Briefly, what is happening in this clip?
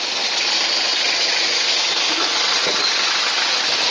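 Steady hum of street traffic, with a few sharp knocks of a cleaver chopping meat on a chopping block.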